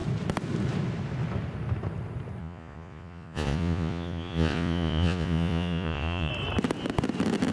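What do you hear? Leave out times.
Aerial firework shells bursting in quick succession: a long run of sharp bangs over a low rolling rumble.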